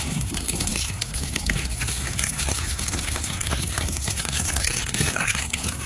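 Water pouring and splashing out of a plastic water jug that has been shot through, with small clicks and knocks of the jug being handled.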